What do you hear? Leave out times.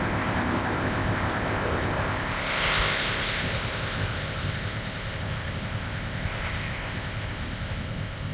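WashTec SoftCare2 Pro rollover car wash running: foamed-polyethylene brushes spinning against the car under water spray, a steady loud rush with a faint low machine hum beneath.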